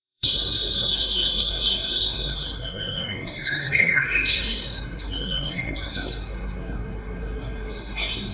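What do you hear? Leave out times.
Birds chirping and calling, many short high calls of different pitches, over a steady low background hum.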